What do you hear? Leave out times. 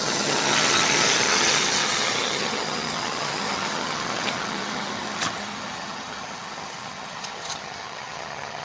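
60163 Tornado, an LNER Peppercorn A1 Pacific steam locomotive, passing with its train while more or less coasting, which is believed to be due to a badly clinkered fire.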